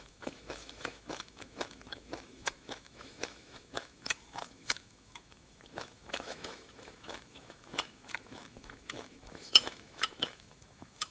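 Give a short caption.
Close-up crunchy chewing of a mouthful of sesame seeds and passion fruit.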